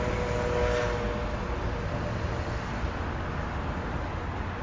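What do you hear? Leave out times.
TMK 2100 prototype tram pulling away from a stop.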